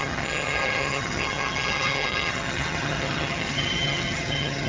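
A vehicle horn tooting in a quick series of short blasts for about the first two and a half seconds, over the steady running of a passing tractor's engine. After the horn stops, the engine and road noise carry on.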